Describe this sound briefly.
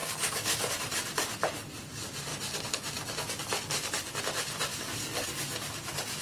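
Boar-bristle shaving brush scrubbing shave-soap lather into a stubbled scalp: a rapid, steady wet brushing, the lather being built up on the head.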